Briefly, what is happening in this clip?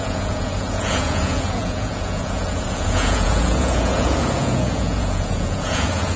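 Diesel engines of heavy road-construction machinery running steadily, with a motor grader close by and an excavator working beyond.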